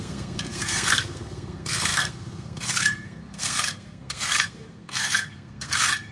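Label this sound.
scraping tool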